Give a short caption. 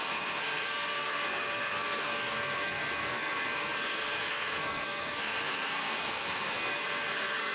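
Heat gun running steadily, its fan blowing air with a rush and a steady motor whine over it. The level dips slightly now and then as the nozzle is moved about.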